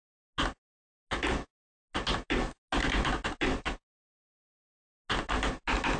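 Computer keyboard typing, quiet, in short clusters of key clicks with silent gaps between.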